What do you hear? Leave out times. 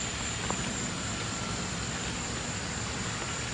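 Steady outdoor night-time ambience: a continuous hiss with a constant high-pitched whine over it and a few faint ticks.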